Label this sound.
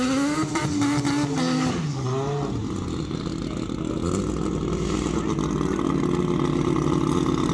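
drag car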